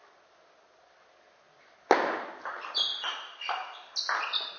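Table tennis rally: after a short quiet pause, the celluloid ball starts clicking off the rackets and bouncing on the table about two seconds in, two or three sharp clicks a second, the first hit the loudest.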